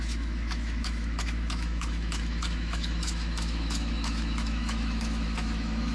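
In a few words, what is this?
tuckpointing tool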